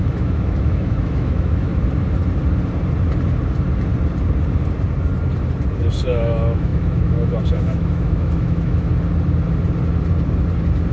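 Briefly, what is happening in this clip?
Steady low rumble of a car's engine and tyres at motorway speed, heard from inside the cabin.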